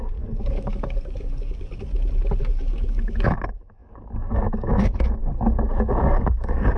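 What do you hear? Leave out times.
Underwater sound heard through a waterproof camera housing: a constant low rumble of moving water with scattered clicks and knocks.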